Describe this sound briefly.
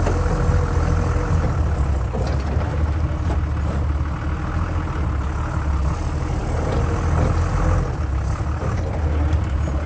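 Diesel engine of a Renault 4x4 truck running steadily at low revs as the truck crawls over a mound, twisting its chassis.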